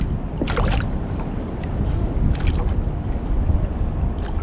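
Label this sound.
water lapping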